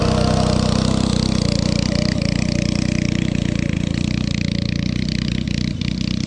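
Small engine running steadily at one constant speed, close and loud, easing off near the end.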